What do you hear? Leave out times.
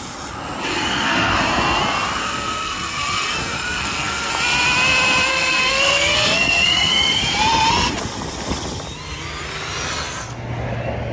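Milwaukee brushless cordless drill driving a minibike through a chain and sprocket: its motor whine rises in pitch several times as the bike speeds up.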